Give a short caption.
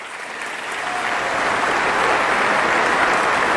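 Large audience applauding.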